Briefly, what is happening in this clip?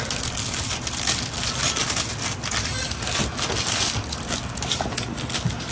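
Rustling and crinkling of packaging, with scattered clicks, as a wallet's brand box is opened and the wallet is unwrapped.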